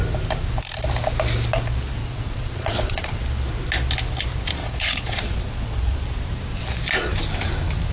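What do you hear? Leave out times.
Irregular small metallic clicks and clinks of hand tools, a socket wrench with a long extension, working on bolts in a car's engine bay, over a steady low hum.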